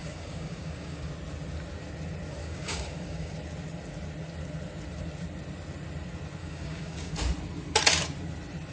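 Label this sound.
frying pan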